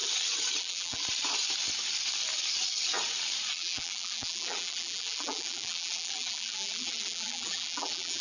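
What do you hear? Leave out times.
Chopped onion frying in hot oil in a kadhai.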